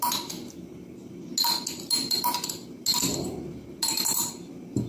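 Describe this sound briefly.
Glass dishes, a tea glass and a spoon clinking and knocking against a large glass mixing bowl as ingredients are tipped and scraped into it.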